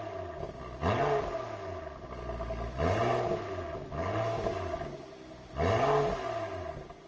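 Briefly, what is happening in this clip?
2014 BMW X5 xDrive35i's turbocharged 3.0-litre inline-six, with the M Performance Power Kit and M Performance Exhaust, revved from idle at the tailpipe. A few revs, a short steady idle.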